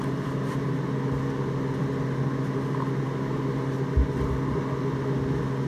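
Miller Econotig transformer TIG welder humming steadily while switched on in AC high-frequency mode with no arc struck, a mains hum with several overtones. The owner asks listeners whether this noise sounds wrong, as he cannot get the machine to puddle aluminum. A brief low thump about three and a half seconds in.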